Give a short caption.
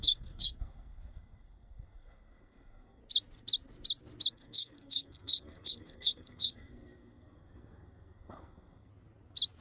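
Cinereous tit (gelatik batu) singing.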